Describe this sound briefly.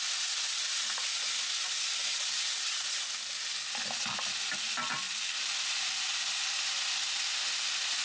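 Diced chicken thigh, tofu and green onion sizzling in a frying pan while being stirred, with a few sharp knocks of the wooden spoon against the pan.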